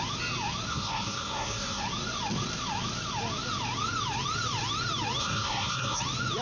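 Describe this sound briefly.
Emergency-vehicle siren sounding a fast yelp.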